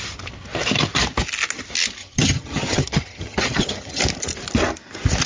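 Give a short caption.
Box cutter slitting packing tape and plastic stretch wrap on a cardboard box.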